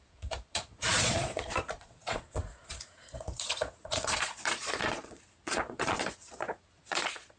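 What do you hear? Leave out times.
Fiskars sliding-blade paper trimmer cutting a page of an old children's book.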